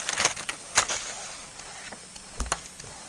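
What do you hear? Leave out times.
Close handling noise: crackling rustles of leaves and grass, with a few separate sharp clicks from the fishing crossbow and its line being handled.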